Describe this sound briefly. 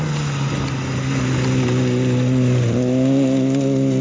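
Peugeot 106 rally car's engine running hard on a gravel stage, getting louder as it comes closer.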